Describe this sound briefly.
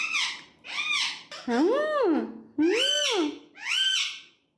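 Congo African grey parrot giving six whistled calls, each rising and falling in pitch; the fourth and fifth are lower, longer and louder.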